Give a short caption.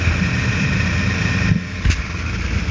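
Honda CR250 two-stroke dirt bike engine running off-road, its revs rising and falling as the throttle is opened and closed, with a few brief knocks.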